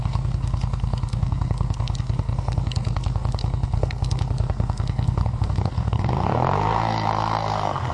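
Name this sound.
engine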